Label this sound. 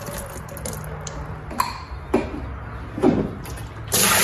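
water pouring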